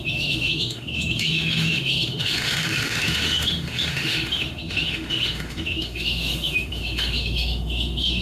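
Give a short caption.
A flock of young chicken chicks peeping continuously, many high chirps overlapping into one unbroken chorus.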